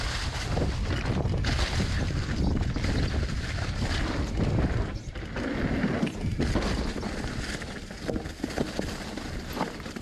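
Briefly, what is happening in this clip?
Mountain bike riding down a rocky singletrack covered in dry leaves: the tyres crunch through the leaves and over rocks, and the bike rattles and knocks over the bumps, with wind rumbling on the microphone.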